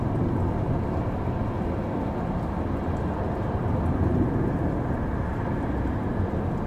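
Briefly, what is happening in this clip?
Continuous noise of a sleep-aid white-noise track, deep and muffled rather than hissy.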